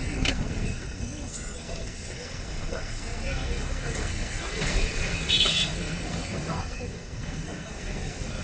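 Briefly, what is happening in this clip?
Engine and road rumble of a moving road vehicle heard from inside at an open window, with wind on the microphone.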